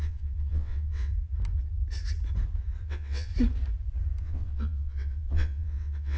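Handling noise of a handheld camcorder being carried slowly: a steady low rumble with scattered clicks, rustles and a few short breathy sounds.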